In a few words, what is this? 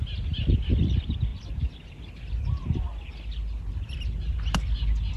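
golf club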